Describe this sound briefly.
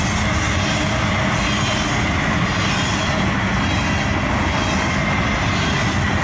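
Florida East Coast Railway intermodal freight cars rolling past close by, a steady loud rumble and rattle of steel wheels on the rails that goes on without a break.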